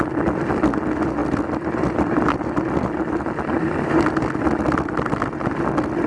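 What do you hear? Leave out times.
Wind and road noise from a moving road bike picked up by a handlebar-mounted action camera: a steady rushing with a low hum, broken by many scattered sharp clicks and rattles.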